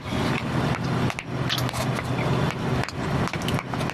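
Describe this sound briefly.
Tide Pod laundry detergent pods bursting one after another under a slowly rolling pickup truck tyre.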